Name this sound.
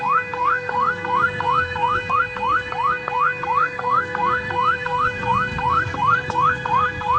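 jet airliner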